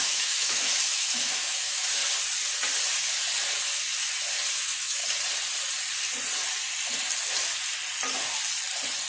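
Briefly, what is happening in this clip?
Bow-tie pasta and shrimp sizzling in a non-stick frying pan while a spatula stirs and scrapes through them in repeated strokes.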